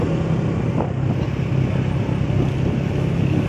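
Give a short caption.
Motorcycle engine running steadily under way.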